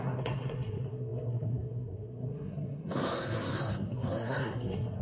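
A person breathing out sharply, a hard breath of about a second, roughly three seconds in, over a steady low rumble.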